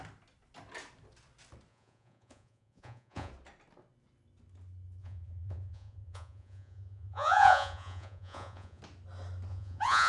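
Scattered knocks and thuds, then a steady low hum comes in about four seconds in. Over it a woman screams twice: a short scream about seven seconds in and a longer one near the end.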